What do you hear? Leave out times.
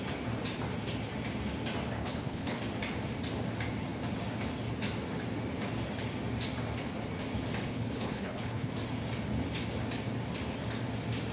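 Refurbished Simonazzi rotary bottle filler running with no bottles: a steady mechanical hum with many quick, regular clicks from its turning carousel and star wheels.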